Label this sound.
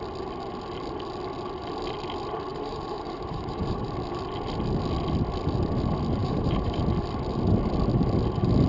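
bicycle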